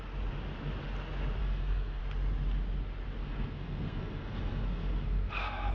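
Steady low vehicle engine rumble with outdoor noise, and a brief higher-pitched sound about five and a half seconds in.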